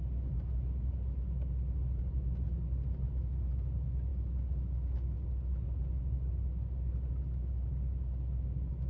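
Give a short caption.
Steady low engine and road drone heard from inside a truck cab while driving on a highway.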